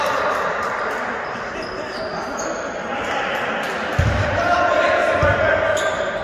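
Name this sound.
basketball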